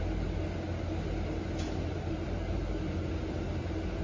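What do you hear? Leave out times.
Cabin noise inside a moving battery-electric bus.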